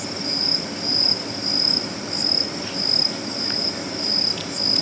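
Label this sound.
cricket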